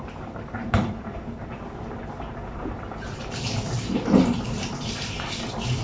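Water splashing steadily, starting about three seconds in, after a single knock about half a second in.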